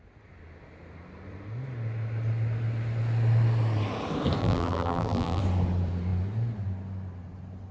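A car driving past: its engine note and tyre noise build to a peak about four and a half seconds in, then the engine tone drops in pitch and fades as it moves away.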